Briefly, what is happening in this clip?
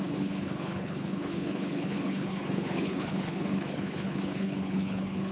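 Lawn mower engine running steadily with a constant low hum while mowing grass.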